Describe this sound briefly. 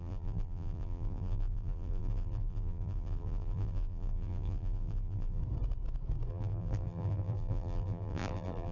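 Steady low rumble of a car driving on a snowy road, picked up inside the cabin by a dashcam microphone.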